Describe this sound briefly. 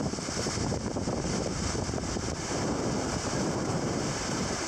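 Strong wind buffeting the microphone.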